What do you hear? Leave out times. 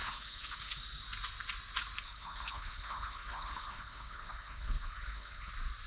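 Steady high-pitched insect chorus in summer woodland.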